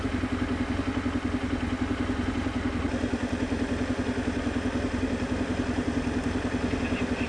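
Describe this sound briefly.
Motorboat engine running steadily at constant speed, with a fast, even throb.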